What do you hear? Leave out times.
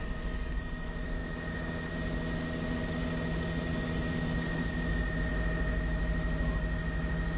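Helicopter engine and rotor heard from inside the cabin while taking off and climbing: a steady loud drone with a constant high whine over a heavy low rumble.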